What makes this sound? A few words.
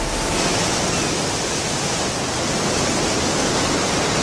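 ocean waves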